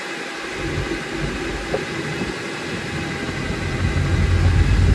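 Steady rushing background noise, with a low rumble that grows stronger near the end and a faint tick about two seconds in.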